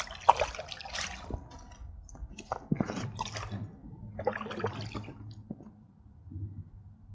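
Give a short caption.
Irregular small splashes, drips and wet, squishy handling noises as a freshly caught fish is handled at the water.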